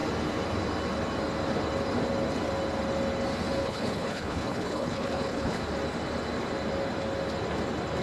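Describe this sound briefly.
WAP-5 electric locomotive and its passenger coaches rolling slowly past on the track, a steady running noise with a steady whine through it, slowly fading as the locomotive draws away.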